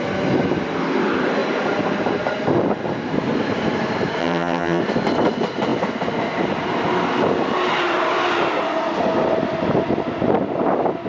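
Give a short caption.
Electric commuter train's coaches passing close by at speed: a steady, loud rush of steel wheels on rail, with faint tones that drift up and down.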